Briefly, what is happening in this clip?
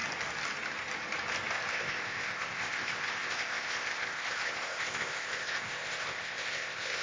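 H0-scale model of the ÖBB City Airport Train running on the layout's track.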